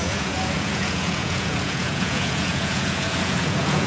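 Steady low mechanical drone of running fairground ride machinery under an even wash of noise.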